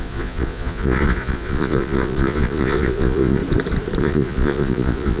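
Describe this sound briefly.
Irregular muffled thumps and rustling from a camera mounted on a running dog's back: the dog's footfalls and body movement jostling the camera.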